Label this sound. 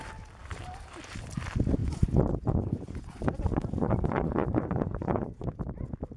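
footsteps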